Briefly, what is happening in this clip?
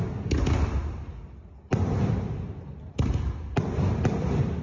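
Barrage of mortar-fired salute shells: about eight sharp bangs in quick, uneven succession, a few close together, each trailing off in a long rumbling echo.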